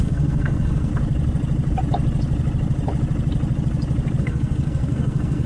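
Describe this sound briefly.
A boat engine running steadily at low speed, a low, even hum.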